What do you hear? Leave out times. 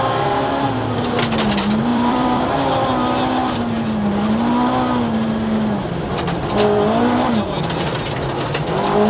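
The Cosworth BDA twin-cam four-cylinder engine of a Ford Escort RS 2000 rally car, hard on the throttle on a gravel stage, heard from inside the cabin. The revs keep rising and falling with lifts and gear changes, over steady tyre and gravel noise.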